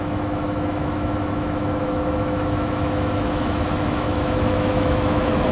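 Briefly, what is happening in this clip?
VL80S twin-section electric locomotive approaching with a freight train, its electrical equipment and blowers humming steadily with several held tones, growing louder as it nears.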